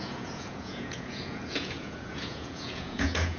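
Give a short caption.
Eating by hand: close mouth sounds of chewing soft food, with fingers scraping and gathering food on a stainless steel plate. Scattered short clicks and smacks sound over a low steady background.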